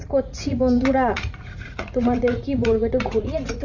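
Steel serving spoon clinking and scraping against the dishes while curry is being served, with a few sharp clinks. A voice talks underneath.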